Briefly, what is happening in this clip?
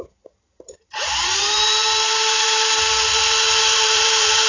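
Small battery-powered Ryobi drill motor with a small bit.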